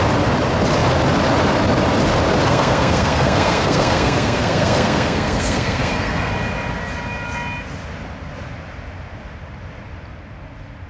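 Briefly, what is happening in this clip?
Freight train of autorack cars rolling past, its wheels clicking over rail joints.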